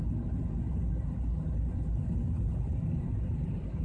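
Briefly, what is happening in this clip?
Car driving at a steady speed through a road tunnel, heard from inside the cabin: a steady low rumble of engine and tyres, with a few faint ticks.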